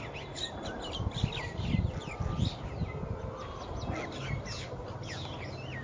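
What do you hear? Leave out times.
Many small birds chirping and twittering, in rapid, overlapping high calls.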